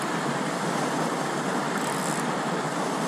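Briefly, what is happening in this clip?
Steady rush of creek water running over rocks, an even hiss with no breaks.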